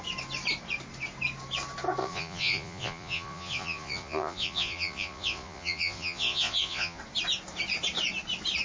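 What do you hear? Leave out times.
Four-week-old Cuckoo Marans chicks cheeping without a break in quick, short high notes, with the mother hen's lower clucks now and then.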